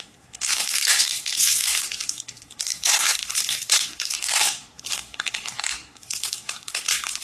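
Foil booster-pack wrapper crinkling and crackling as it is handled and torn open, in a rapid run of sharp crackles starting about a second in.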